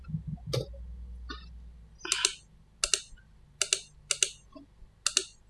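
Computer mouse button clicked repeatedly, about seven sharp clicks at a little under one a second from about two seconds in, each a quick double tick of press and release.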